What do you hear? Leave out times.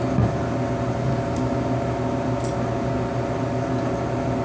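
Steady hum of laboratory equipment.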